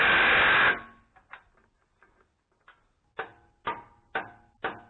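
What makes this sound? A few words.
impact wrench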